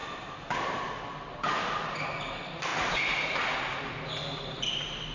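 Badminton rackets striking a shuttlecock in a rally, about six sharp hits roughly a second apart, each ringing briefly in a large hall.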